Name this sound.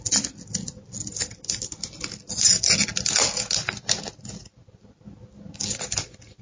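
candy wrapper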